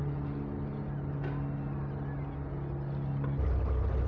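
Ship engines droning: a steady low hum, then about three and a half seconds in a sudden change to a louder, deeper, pulsing rumble.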